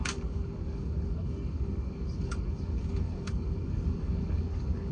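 Steady low cabin rumble of an Airbus A321-231 with its IAE V2500 engines running, with a faint steady hum over it. Three short sharp clicks sound, one just after the start and two more about two and a half and three and a half seconds in.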